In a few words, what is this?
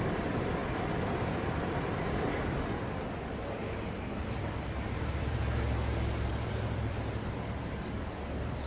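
waterfall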